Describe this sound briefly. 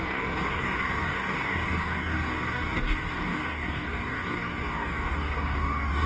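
Motor of a low-flying aircraft running steadily, its pitch dipping and rising a few times, with wind hiss on top.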